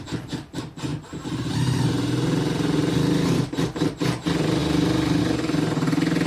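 Cordless drill driving a 2-inch screw through a trim piece into a composite cabinet: a few short trigger bursts, then the motor runs steadily for about six seconds with a brief stutter midway and stops suddenly near the end.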